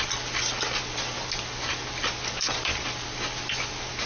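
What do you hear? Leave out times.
Close-up eating sounds: chewing rice cake soup, with scattered light clicks of chopsticks and a metal spoon.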